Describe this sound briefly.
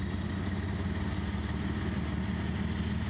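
Diesel freight locomotives, including a BNSF GE ES44C4, rolling slowly past at close range, their engines running with a steady low drone.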